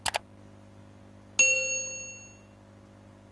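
Two quick clicks in a row, like a mouse double-click. About one and a half seconds in, a Windows system alert ding sounds sharply and rings out over about a second.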